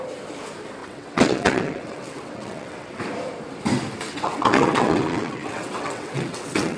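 Bowling alley: a bowling ball lands on the lane with a loud thud about a second in and rolls off, and about three seconds later pins crash in a cluster of loud knocks, in a large echoing hall.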